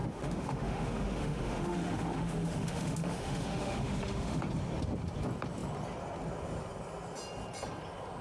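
Open electric streetcar rolling over a microphone at rail level: a heavy rumble with scattered sharp clicks from the wheels on the track, fading steadily as it moves away.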